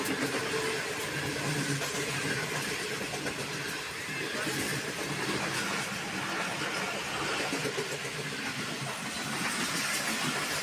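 Pakistan Railways Green Line express coaches rushing past at speed on the adjacent track, close by: a steady, loud rush and rumble of wheels on rail and wind.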